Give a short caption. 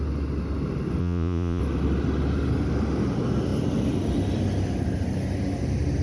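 Fire trucks' diesel engines rumbling as the trucks drive slowly past one after another. The sound swells and fades as each truck goes by.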